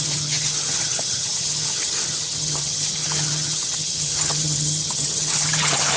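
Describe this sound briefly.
Steady high-pitched hiss of outdoor swamp ambience over a low steady hum.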